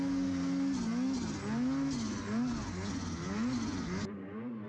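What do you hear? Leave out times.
Two-stroke mountain snowmobile engine running hard at high revs, its pitch dipping and climbing again and again as the throttle is worked.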